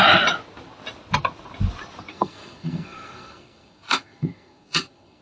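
Handling noises as someone moves into a narrowboat's cabin: a brief rustle, then scattered light knocks and clicks, and two sharp clicks less than a second apart near the end.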